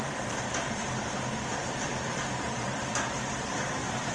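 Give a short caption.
Steady mechanical roar of running boiler-room equipment, with a low hum underneath.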